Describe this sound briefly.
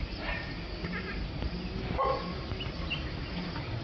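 Trumpeter hornbills calling.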